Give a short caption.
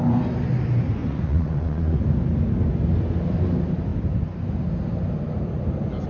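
Downtown street traffic: a steady mix of cars and buses running past.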